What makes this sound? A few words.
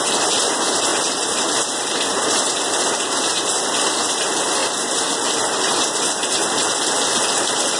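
rain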